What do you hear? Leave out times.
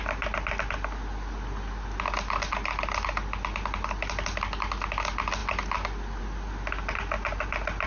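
Fast typing on a Keychron V1 mechanical keyboard with a tape mod and XDA-profile keycaps, its left half on stock Akko Cream Blue switches and its right half and spacebar on stock Jwick Yellow Pro switches.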